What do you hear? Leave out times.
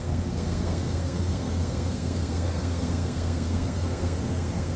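Brazing torch burning steadily on a copper refrigerant line, over a loud, steady low hum.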